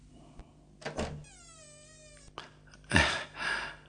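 A cat meowing once, one long call that falls slightly in pitch, after a short knock. Near the end a louder thump as the door is opened.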